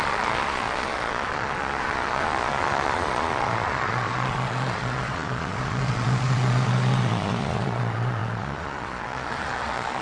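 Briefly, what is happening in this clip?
City street traffic.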